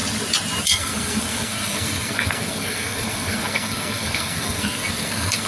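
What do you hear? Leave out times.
Pot of pork nilaga broth simmering on the stove: a steady low bubbling rumble.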